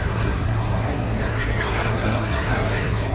Juejiang St., Yancheng Dist. - In the Square
Art the square outside of galleries, Many students, Engineering Noise, Birds singing
Sony PCM D50+ Soundman OKM II